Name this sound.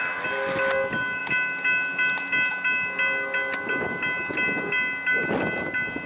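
crossing bell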